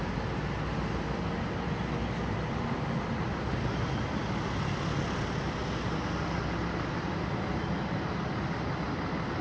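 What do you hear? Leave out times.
Heavy diesel tractor-trailer trucks hauling railcars running past at low speed, with other road traffic.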